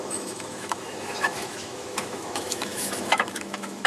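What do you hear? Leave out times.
Irregular sharp metal clicks and knocks as a replacement alternator is wiggled against its engine mounting bracket while being lined up for its bolt.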